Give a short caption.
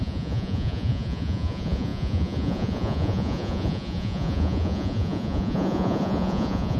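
Thames Clipper river boat's engines running with a steady low drone, mixed with wind and water noise and some wind buffeting on the microphone.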